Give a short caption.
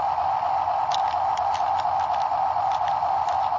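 Small electric gear motors of a radio-controlled toy excavator whining steadily as it drives on its tracks and works its arm, with a few faint clicks.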